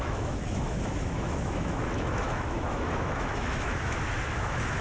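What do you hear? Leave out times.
Steady, loud wind buffeting on a GoPro microphone at speed, with a heavy low rumble, over the hiss of a snowboard's base and edges sliding on hard snow.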